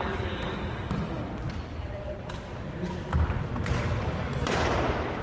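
Badminton racket hitting a shuttlecock in a large echoing gym hall: scattered faint sharp hits, then one loud crisp hit a little before the end, over a murmur of voices.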